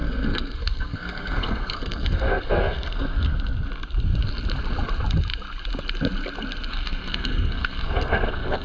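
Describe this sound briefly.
Muffled underwater noise picked up by a submerged action camera while snorkeling: a steady low rumble with irregular gurgling surges of water moving past the housing.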